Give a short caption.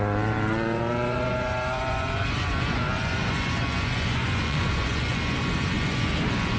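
Onboard sound of a Ducati Desmosedici MotoGP V4 engine at racing speed, its pitch climbing in steps through upshifts.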